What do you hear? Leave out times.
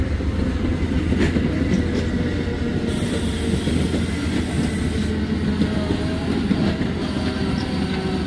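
Amtrak GE Genesis P42DC diesel locomotive and its passenger cars rolling past at low speed.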